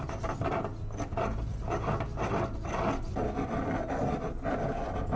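Stone pestle grinding charcoal in a stone mortar: continuous scraping and rasping in quick, irregular strokes.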